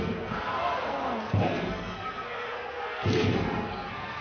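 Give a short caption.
Volleyballs being struck and bouncing in a large indoor arena.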